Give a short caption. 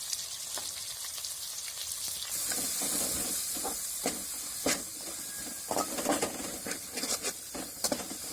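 Hot oil sizzling hard in a metal kadai as ingredients hit it: a sudden loud sizzle that eases briefly and picks up again as sliced onions and green chillies fry.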